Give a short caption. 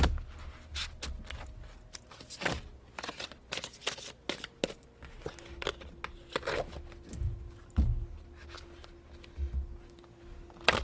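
Deck of oracle cards being shuffled by hand: a run of irregular rustles and soft clicks of card stock.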